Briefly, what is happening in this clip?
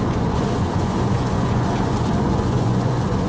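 Steady road and engine noise heard from inside a car's cabin as it drives on a wet highway.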